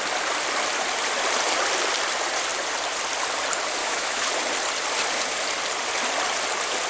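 A swollen river in flood, its muddy water rushing past steadily over its banks after a storm.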